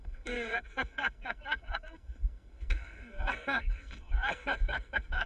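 A man laughing in two long runs of short, repeated bursts, over a low steady rumble of longboard wheels rolling on a rough tarmac lane.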